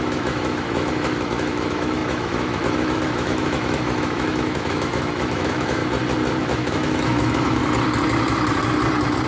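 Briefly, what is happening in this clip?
1971 Skiroule RT500 snowmobile's two-stroke engine starting suddenly after years of sitting and running.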